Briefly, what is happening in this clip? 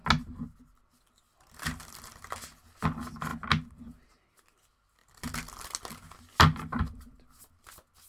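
Oracle cards being handled and shuffled.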